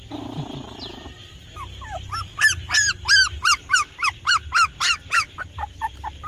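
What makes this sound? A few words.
animal cries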